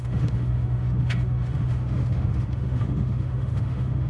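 Pickup truck driving, heard from inside the cab: a steady low engine and road hum, with one short click about a second in.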